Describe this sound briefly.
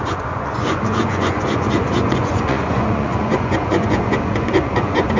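Red colored pencil lead hatching on paper.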